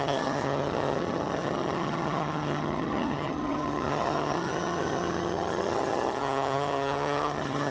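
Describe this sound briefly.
Race car engine heard from inside the cockpit at full race pace. The pitch climbs as it accelerates down each straight.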